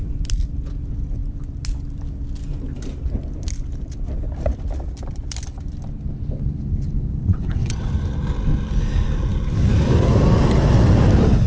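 Dry twigs and brittle roots snapping and cracking as they are broken off by hand, a run of sharp cracks over a low steady rumble. From about eight seconds in, a loud rushing noise builds and stops abruptly just before the end.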